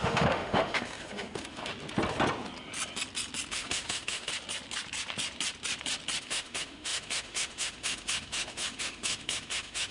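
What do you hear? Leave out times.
A hand trigger spray bottle is pumped rapidly, spraying liquid onto an alloy wheel and tyre.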